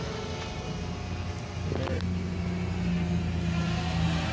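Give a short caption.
Blade 200 QX quadcopter's brushless motors and propellers buzzing in flight, the pitch rising and falling repeatedly as the throttle is worked, with several brief louder surges.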